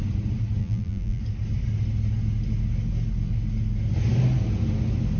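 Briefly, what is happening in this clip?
LS-swapped V8 engine in a GMC Caballero starting up and running loud.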